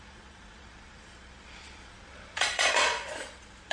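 Plates and cutlery clattering on a glass dining table: a quick run of clinks about two and a half seconds in, the loudest part, then one more knock near the end.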